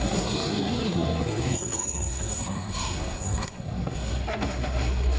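Rear-loader garbage truck's diesel engine running steadily close by, a loud low hum with noise over it.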